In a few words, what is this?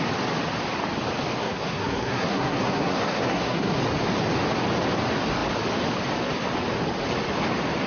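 sea waves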